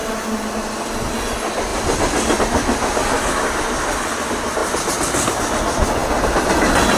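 Freight cars, mostly tank cars, rolling steadily past close by: a continuous rumble of steel wheels on rail with a running clickety-clack of wheel clicks, swelling louder for a second or so near the end.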